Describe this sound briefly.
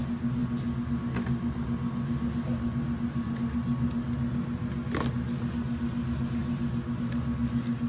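Steady low machine hum of kitchen equipment, with a few sharp clicks and knocks from sauce being scooped and poured over chicken in plastic tubs.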